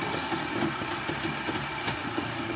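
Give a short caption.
Yamaha 40 hp two-stroke outboard motor running steadily, smoking heavily because too much oil has been put in the fuel mix.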